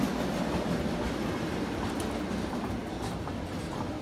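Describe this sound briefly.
Freight train of car-transporter and hopper wagons rolling past close by.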